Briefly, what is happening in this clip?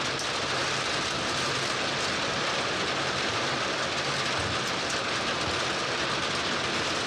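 Heavy rain pouring steadily: a loud, even hiss that does not let up.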